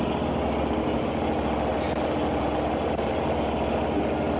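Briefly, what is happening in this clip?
Zero-turn riding lawn mower's engine idling steadily.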